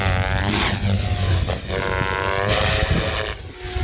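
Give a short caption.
Align T-Rex 470 electric RC helicopter flying hard aerobatics: main rotor blades whooshing and slapping under a steady high motor whine.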